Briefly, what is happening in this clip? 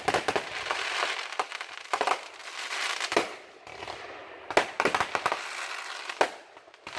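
Aerial fireworks going off in a quick barrage of sharp bangs and crackling bursts.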